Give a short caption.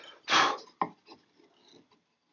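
Hand chisel paring and scraping wood around a fitted tenon: many short scraping strokes.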